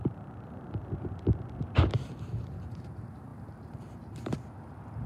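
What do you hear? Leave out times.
Wind buffeting the microphone.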